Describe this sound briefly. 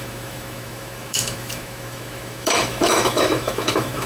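Hand assembly noise: small metal screws and T-slot nuts clicking and scraping as M5 screws are driven with a Phillips screwdriver through a 3D-printed plastic bracket into an aluminium extrusion, with parts knocking on a wooden tabletop.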